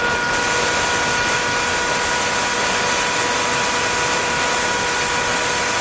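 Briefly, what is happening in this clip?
Electric motor and propeller of a Ritewing Drak flying wing, heard from its onboard camera in flight: a steady motor whine of several tones over rushing airflow.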